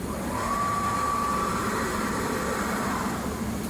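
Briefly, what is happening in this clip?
Alfa CNC woodworking machine running: a steady low machine hum.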